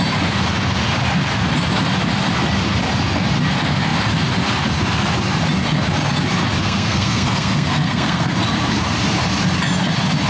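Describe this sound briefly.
Loaded coal hopper cars of a Union Pacific freight train rolling past: a steady, unbroken noise of steel wheels running on the rail, with a clickety-clack.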